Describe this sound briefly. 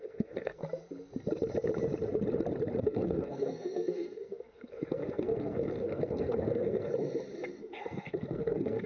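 Scuba regulator breathing heard underwater through a camera's waterproof housing: a short high hiss of inhaling.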